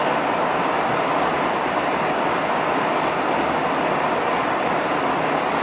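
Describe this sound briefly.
Steady cabin noise of an Airbus A320 in flight: the even rush of air along the fuselage with the hum of its IAE V2527-A5 engines.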